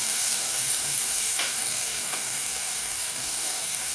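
Chopped garlic sizzling in hot oil in a small saucepan as it is stirred with a silicone spatula, being lightly sautéed. Two light knocks a little over one and two seconds in.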